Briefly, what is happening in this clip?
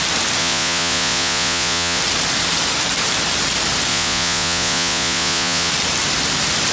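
Steady rain storm falling, an even hiss throughout.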